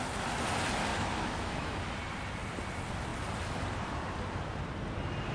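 Steady rain falling on a wet street, a continuous even hiss that swells slightly about half a second in.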